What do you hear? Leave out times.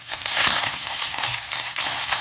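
A strip of small clear plastic zip bags filled with round diamond-painting drills, crinkling as it is handled and turned, with many small crackles.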